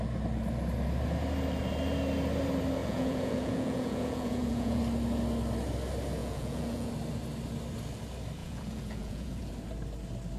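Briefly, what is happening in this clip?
Heavy diesel earthmoving machinery running.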